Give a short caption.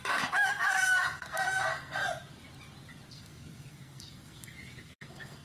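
Free-roaming chickens.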